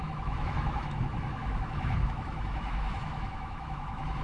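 Police car siren in a fast, steady warble, heard from inside the patrol car's cabin over steady engine and road rumble.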